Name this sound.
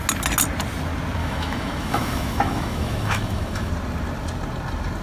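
pliers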